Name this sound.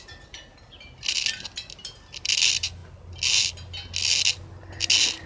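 file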